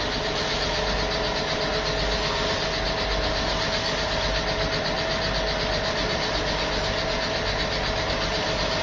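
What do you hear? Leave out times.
Biomass gasifier charcoal machine running steadily, its motors and conveyor giving a constant hum with two steady tones over an even hiss as charcoal discharges.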